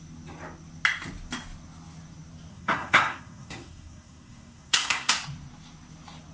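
A few sharp knocks and clicks of hard objects being handled, in three brief clusters about two seconds apart, over a faint steady hum.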